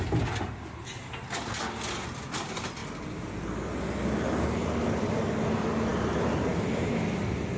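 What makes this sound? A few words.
garbage truck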